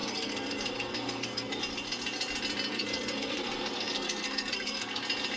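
Rockwell 21-122 vertical milling machine running, its spindle turning a face mill, with a steady motor hum under a fast, rattling clatter.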